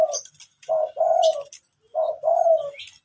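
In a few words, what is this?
dove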